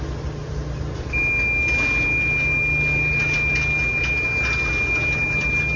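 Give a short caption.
Dexter T900 coin-operated washer's end-of-cycle signal.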